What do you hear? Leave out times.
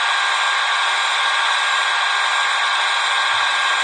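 Small electric motor and gearing of a Roco H0-scale EDK 750 model railway crane whirring steadily with a thin, constant whine as it moves its jib.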